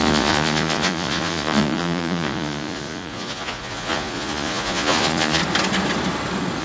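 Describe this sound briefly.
Automated side-loader garbage trucks at work: a truck engine runs under sharp metallic knocks and clanks.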